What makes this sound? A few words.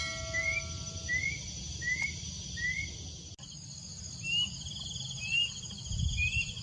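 cuckoo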